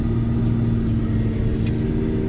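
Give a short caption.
Combine harvester running steadily while harvesting: a constant engine and machinery drone with a strong, unchanging low hum.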